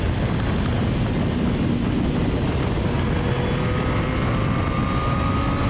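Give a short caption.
Honda CBR929RR's inline-four engine running at highway cruising speed under a steady, loud rush of wind noise.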